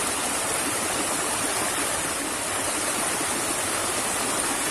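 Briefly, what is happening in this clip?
Small, muddy stream rushing steadily over rocks: a continuous, even sound of running water.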